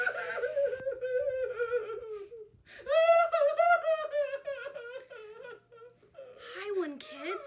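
High-pitched pretend crying voiced for a girl puppet: two long, wavering whimpering wails, with more sobbing sounds starting shortly before the end.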